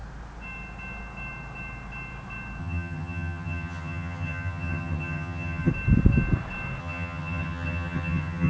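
Railroad crossing warning bell starting to ring about half a second in, sounding rapid even strokes as the crossing activates for an approaching train. Loud spells of low rumbling come about five and a half seconds in and again near the end.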